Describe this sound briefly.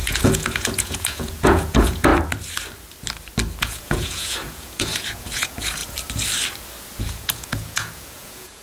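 Spatula stirring and scraping soft creamed butter and beaten egg around a mixing bowl.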